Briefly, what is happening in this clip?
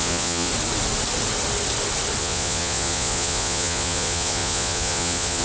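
Heavy tropical downpour falling on a road and pavement: a dense, steady hiss of rain.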